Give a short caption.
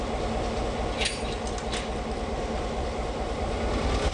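Diesel locomotive engine running.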